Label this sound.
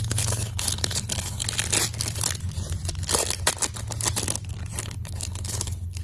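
foil wrapper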